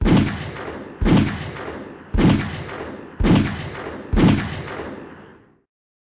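Five gunshots from a 9mm pocket pistol with a 3-inch barrel firing Barnes TAC-XPD 115-grain +P rounds, about a second apart, each dying away within a second.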